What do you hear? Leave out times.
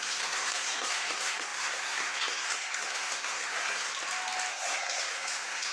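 Theatre audience applauding.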